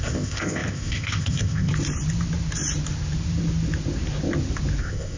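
Sheet of paper being folded by hand: faint crinkles and small clicks as the folds are creased and pressed flat, scattered irregularly over a low steady hum.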